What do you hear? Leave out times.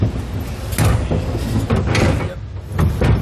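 Heavy steel Demco Autoslide fifth wheel hitch clunking and knocking against the truck bed's puck mounts as it is lowered and shifted into place: about half a dozen separate knocks.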